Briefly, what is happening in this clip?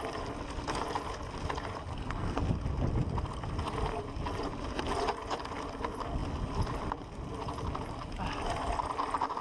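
Canyon Grand Canyon CF mountain bike riding fast down a rough gravel and leaf-strewn trail: tyres crunching over stones, with a constant clatter of the bike rattling over bumps and a low rumble of wind on the handlebar-mounted microphone.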